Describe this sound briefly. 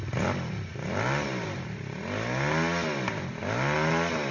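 Custom home-built L-twin engine of a mini Ducati-style motorcycle, breathing through a twin-tip exhaust.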